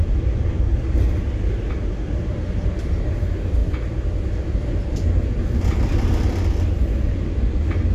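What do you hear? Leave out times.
Steady low rumble of a moving public-transport vehicle, with faint scattered clicks.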